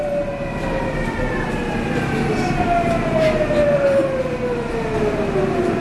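Seoul Subway Line 8 train's traction motors whining in several tones that slide steadily downward in pitch as the train brakes into a station, over the rumble of the wheels on the rails, heard inside the car.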